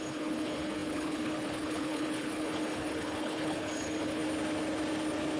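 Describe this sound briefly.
Railway track maintenance machines running.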